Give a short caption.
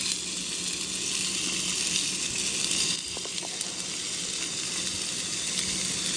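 Marbled wagyu beef sizzling steadily on a ridged grill pan over a gas canister stove.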